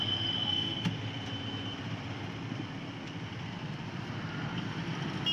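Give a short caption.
Steady street traffic with passing motorcycles, a few short horn toots, and voices in the background.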